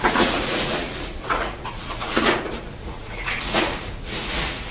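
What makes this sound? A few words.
plastic bag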